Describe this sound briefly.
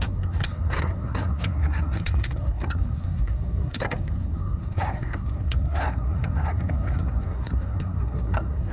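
Metal clinks and clicks of steel pins and brackets being handled as winches are pinned onto a davit arm, scattered irregularly over a steady low rumble.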